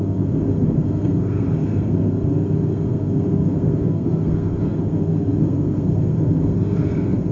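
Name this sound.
small tools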